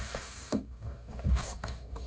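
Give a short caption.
Paper rustling and shuffling as printed manuals and instruction sheets are handled and leafed through, with a few dull knocks against the table.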